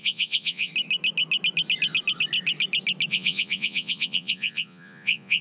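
A male Fischer's lovebird singing in the long, unbroken 'konslet' style: a fast run of sharp, high chattering notes, about eight or nine a second. The run breaks off for about half a second near the end, then picks straight up again.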